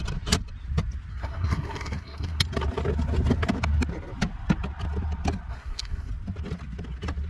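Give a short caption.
Irregular clicks and metallic clinks of hand tools and hardware on a hybrid battery pack, over a low rumble.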